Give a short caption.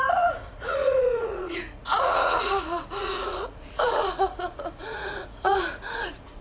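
A woman in labour crying out as she pushes.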